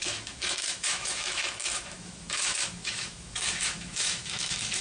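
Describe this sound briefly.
Loose plastic Lego pieces clicking and clattering as they are picked through and handled, in irregular bursts.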